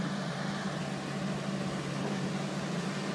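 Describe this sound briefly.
Crawler dozer's diesel engine running steadily as the machine pushes and levels soil with its blade. It grows louder as the dozer comes closer.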